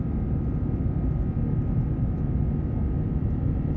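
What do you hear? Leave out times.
Airbus A350-900 cabin noise in flight.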